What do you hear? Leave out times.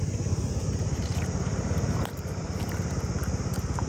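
Steady outdoor background noise with a strong low rumble and a constant hiss.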